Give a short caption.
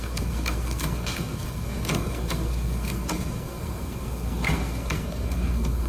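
Scissors snipping through stiff rattan cane webbing strands one after another: a string of sharp, irregularly spaced clicks.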